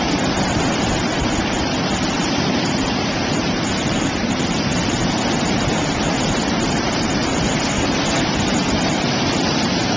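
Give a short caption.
Steady wash of ocean surf breaking on a sandy beach, an even, unbroken rush.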